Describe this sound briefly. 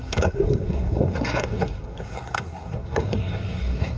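Plastic pry tool levering at a Hyundai Veloster N's OEM side-mirror cover: a series of sharp plastic clicks and snaps.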